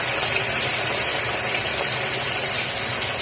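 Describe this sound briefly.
Hot oil sizzling steadily around a whole chicken deep-frying. The sizzle starts abruptly and slowly eases off.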